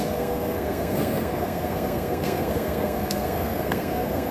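Steady low rumbling background noise in the eatery, with a few faint light clicks of utensils.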